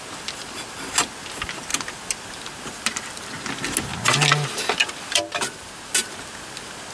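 Scattered small clicks, ticks and rattles of wire connectors and plastic parts being handled as the propane fridge's control-board wiring is unplugged, with the sharpest snap about four and a half seconds in.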